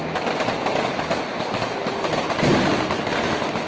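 Mascletà firecrackers going off in a rapid, dense barrage: many sharp bangs a second running together into a continuous crackle, growing a little louder about two-thirds of the way through.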